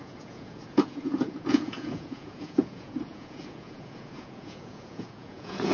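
Small objects being handled and rummaged through on a workbench: a few sharp clicks and knocks, the loudest about half a second in, with light clattering and rustling between.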